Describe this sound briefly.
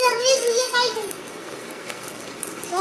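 Children's voices.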